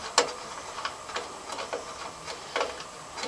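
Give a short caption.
Irregular clicks, taps and scrapes of hands working on a motherboard inside a sheet-metal desktop computer case.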